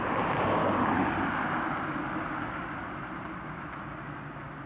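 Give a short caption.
Car engine and road noise.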